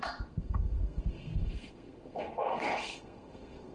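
Movement on a sofa: a sharp click near the start, low bumps and fabric rustling, then a short, loud, breathy hiss about three seconds in.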